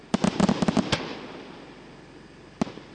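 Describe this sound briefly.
Aerial firework shells bursting in a steady sequence.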